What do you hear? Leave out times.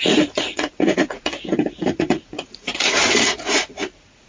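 Workbench handling sounds on a steel cleaver blank: a short cluster of sharp clacks, a faint scratching as a marker marks hole positions on the steel, and scattered taps and clinks as the blank is moved about.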